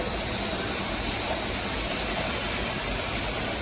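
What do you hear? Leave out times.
Veneer stacker and its feed conveyor running on a veneer peeling line.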